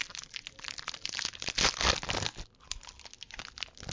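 Clear plastic snack wrapper crinkling as it is pulled open by hand close to the microphone. A dense run of crackles is loudest about two seconds in, then thins to scattered crackles.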